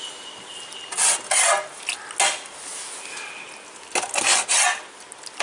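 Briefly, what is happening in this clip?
Kitchen knife slicing boiled goat intestine on a metal plate.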